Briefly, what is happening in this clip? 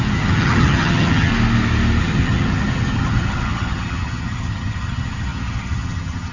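A motor vehicle passing.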